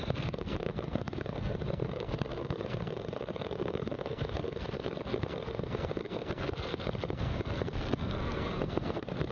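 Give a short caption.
Fireworks going off in rapid succession, a dense, continuous crackling and popping of aerial bursts.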